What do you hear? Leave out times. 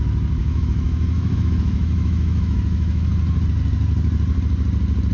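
Royal Enfield Super Meteor 650 parallel-twin breathing through a Rhino Racing aftermarket exhaust.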